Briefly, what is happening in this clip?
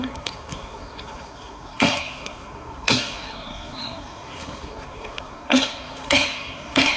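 Hand axe chopping into a pine log: about eight sharp, dull strikes, in groups of two or three with short pauses between.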